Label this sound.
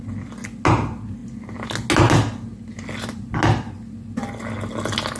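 ladle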